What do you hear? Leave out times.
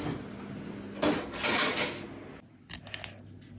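Handling noise from gloved hands holding a cat's mouth open.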